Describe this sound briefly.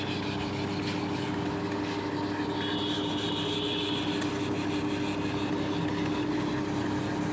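Felt whiteboard duster rubbing across a whiteboard, wiping off marker writing, over a faint steady hum.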